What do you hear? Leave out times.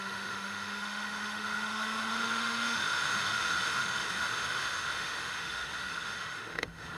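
Suzuki Bandit 600S inline-four engine under way, its pitch climbing with the throttle and dropping suddenly at gear changes, under a steady rush of wind.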